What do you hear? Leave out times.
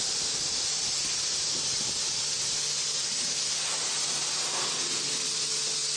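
High-pressure car-wash lance spraying water in a steady hiss, with a steady low hum underneath.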